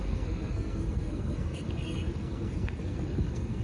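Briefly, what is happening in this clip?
Road traffic: cars and heavy trucks passing on a highway, a steady low rumble.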